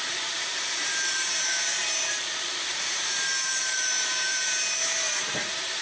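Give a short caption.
Hand-held angle grinder with a cutting disc cutting stainless steel square tube: a steady motor whine under a harsh metal-cutting hiss.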